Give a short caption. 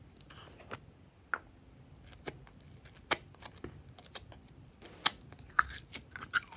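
Plastic carrot-shaped toy capsule and the glossy green slime inside it being handled: scattered sharp clicks and crackles.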